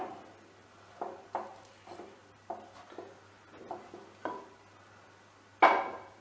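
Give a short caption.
Metal tongs tapping and clicking against the gas burner's grate as a roti is turned over the open flame: a string of light, irregular clicks.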